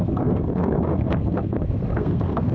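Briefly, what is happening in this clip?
Strong, blustery wind buffeting the microphone.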